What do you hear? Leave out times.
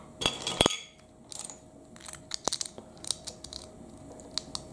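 Plastic Lego bricks clicking and clattering in irregular bursts as they are picked from the loose pile and pressed together by hand.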